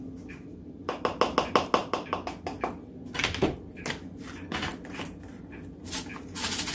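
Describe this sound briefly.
Everything bagel seasoning poured through a small funnel into a glass shaker bottle.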